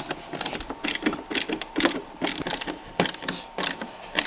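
Ratcheting screwdriver clicking in quick, uneven runs as panel screws are backed out.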